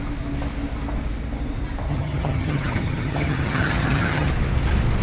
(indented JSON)
{
  "title": "Shanghai, China - In the subway",
  "date": "2013-11-21 16:12:00",
  "description": "walking in the Yuyuan Garden station, from Yuyuan Garden Station to East Nanjing Road Station, Binaural recording, Zoom H6+ Soundman OKM II",
  "latitude": "31.24",
  "longitude": "121.48",
  "altitude": "6",
  "timezone": "Asia/Shanghai"
}